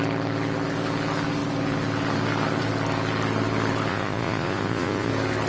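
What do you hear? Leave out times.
Ferretti Custom Line 97 motor yacht's engines running with a steady low drone as it cruises past, over the rush of its wake and churning water.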